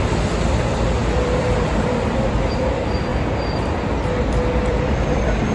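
Steady city street traffic noise: the low, even rumble of buses and cars on the road.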